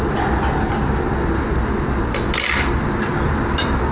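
Spoons and tableware clinking against ceramic bowls and the steel hot pot: a few light clicks and one louder, brief clatter a little past halfway, over a steady low hum.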